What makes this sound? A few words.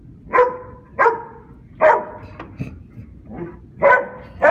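dog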